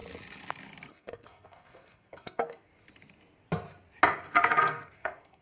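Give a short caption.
Chopped fruit, apple and banana pieces, tipped from a plastic container into a plastic blender jar: clattering and knocking of the pieces and the container against the jar.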